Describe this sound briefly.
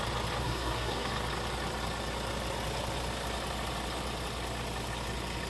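Scania R450 tractor unit's 13-litre straight-six diesel engine idling steadily.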